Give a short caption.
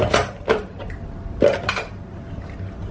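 Irregular hard plastic clicks and knocks as the lid and spring-loaded pusher of a manual shaved-ice maker are fitted and pressed down onto its chamber and the machine is handled.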